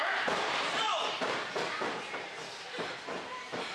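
Professional wrestler's strikes landing on his opponent in the ring: a run of about seven sharp slaps and thuds, with shouting voices at the start.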